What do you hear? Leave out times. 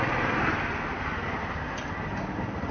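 Street traffic, with vehicle engines running and passing.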